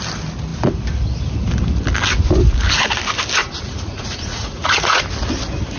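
Husks being torn and peeled off fresh ears of corn by hand: rustling, crackling rips with a sharp snap about half a second in and the loudest tear about four and a half seconds in.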